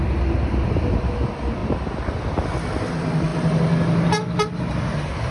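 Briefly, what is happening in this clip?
Truck horn sounding over a passing truck's engine.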